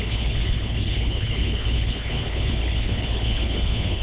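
A steady night chorus of katydids, a continuous high buzz, over a low steady hum.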